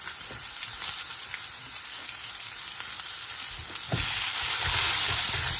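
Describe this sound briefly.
Sliced onions sizzling in hot oil in a steel pan, a steady high hiss.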